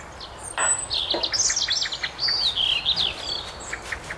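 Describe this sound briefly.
Wild birds chirping and trilling on and off in the background, with a few sharp knocks and clicks scattered through.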